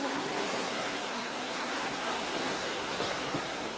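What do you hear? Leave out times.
Muddy water splashing and rushing around a Range Rover Sport as it wades through a flooded track. The wash of noise swells and falls.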